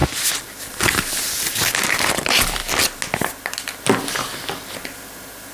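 Felt-tip pens clicking against a clear plastic pen case, with the thin plastic packaging crinkling under the hands: a run of sharp clicks and rustles that stops about four seconds in.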